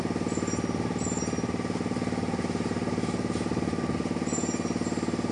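A small engine running steadily at a constant speed, with a fast, even throb, and a few faint short high squeaks over it.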